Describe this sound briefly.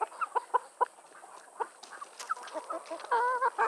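Silkie chickens clucking continuously at close range as they peck at watermelon pieces, with many quick pecking taps mixed in and a few louder bursts of clucking.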